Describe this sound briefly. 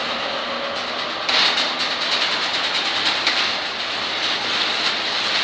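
An SNCF Fret BB 75000-series diesel-electric locomotive passes.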